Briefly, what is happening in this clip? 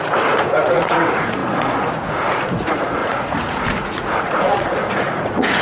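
Player moving through an indoor airsoft arena: footsteps and gear rustle, muffled voices, and a few sharp cracks of airsoft gun fire.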